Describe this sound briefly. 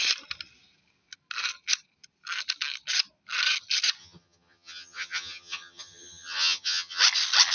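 Hand-squeeze dynamo flashlight being pumped: the lever is squeezed over and over and the plastic gear and flywheel inside whir in repeated bursts.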